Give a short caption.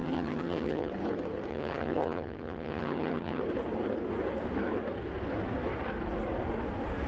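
Polish Air Force F-16C fighter's Pratt & Whitney F100 jet engine, loud as the jet flies past.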